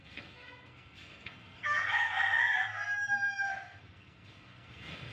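Rooster crowing once, a loud call of about two seconds starting a little over one and a half seconds in and dropping in pitch at the end, with a few short soft clucks before it.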